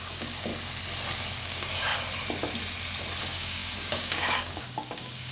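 A spatula stirring raw chicken feet into sizzling spice masala in a frying pan: a steady sizzle with irregular scrapes and clacks of the spatula against the pan as the feet are mixed in.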